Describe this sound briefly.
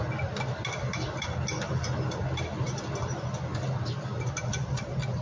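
Small clicks, scrapes and metal knocks from handling hermetic refrigerator compressors.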